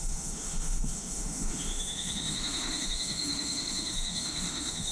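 Waterside ambience: a steady, high, pulsing chorus of insects, joined from about two seconds in by a rapid high-pitched trill of quickly repeated notes. A few low bumps sound in the first second.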